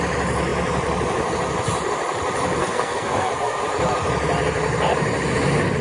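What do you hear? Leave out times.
Fire engine's diesel engine idling steadily.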